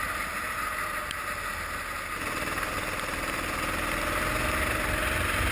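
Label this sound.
kart engine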